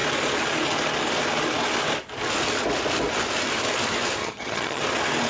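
Tupperware Speedy 2 pull-cord chopper being pulled again and again, its gears whirring and its blades churning soapy water in the bowl to clean it. There are two brief breaks, about two seconds in and again a little past four seconds.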